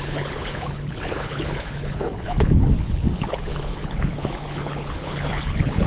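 Wind buffeting the microphone, gusting harder about two and a half seconds in and again near the end, over a steady low hum.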